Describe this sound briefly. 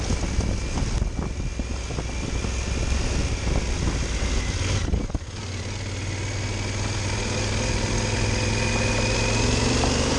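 Yamaha Super Tenere's parallel-twin engine running under way, its note rising and falling with the throttle.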